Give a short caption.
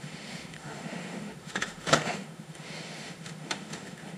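Scattered light clicks of metal tools on the 12-volt battery terminal.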